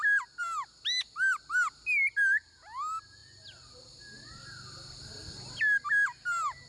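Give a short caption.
Laughingthrush (khướu) singing bursts of loud, clear whistled notes, many swooping downward.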